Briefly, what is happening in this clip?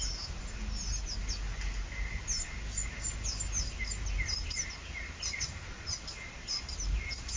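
Small birds chirping from a tablet's small speaker: many short, very high chirps in quick runs with brief pauses.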